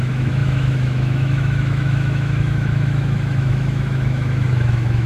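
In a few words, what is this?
ATV engine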